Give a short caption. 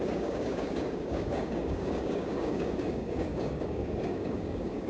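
New York City subway train (N line) arriving and passing close by.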